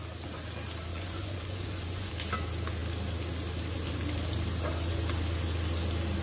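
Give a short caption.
Carrot slices, onions and green onions sizzling in hot oil in a stainless-steel wok while a wooden spatula stirs them, the frying growing slowly louder. Scattered light scrapes.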